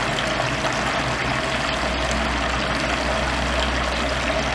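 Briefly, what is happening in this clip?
Wall fountain water flowing steadily over the top lip and down its ribbed face into the basin, a continuous trickling wash with a low steady hum underneath. The clear tubing is fitted in the top spout to direct the flow to the back wall, leveling it and reducing splash.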